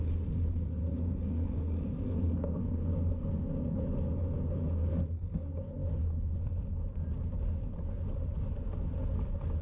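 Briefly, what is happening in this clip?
Loud, steady low rumble of wind buffeting a camera microphone on a cyclocross bike ridden at race speed, mixed with tyre noise over a paved path and snowy grass.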